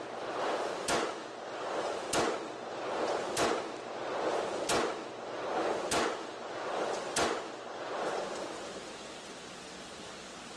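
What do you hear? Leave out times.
CZ-82 pistol firing 9x18 Makarov rounds.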